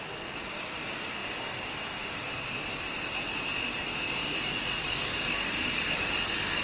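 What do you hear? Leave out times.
Steady shopping-mall hubbub: indistinct voices over a constant hum.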